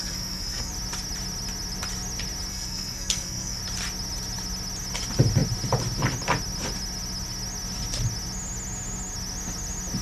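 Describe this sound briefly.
Crickets chirping steadily in the background, a continuous high pulsing trill.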